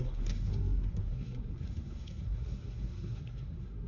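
Steady low rumble of a Kia car's engine and tyres heard from inside the cabin while it is driven up an icy hill, with a few faint clicks.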